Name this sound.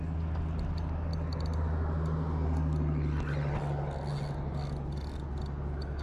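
traffic, fishing reel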